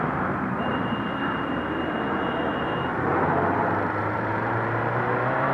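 Several motorcycles riding slowly together, engines running at low revs over a steady rush of noise, as heard from a rider's helmet camera. The engine notes climb slowly in the second half.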